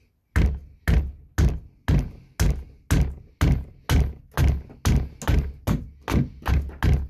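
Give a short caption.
Carving axe chopping into a green maple spoon blank held on a stump chopping block.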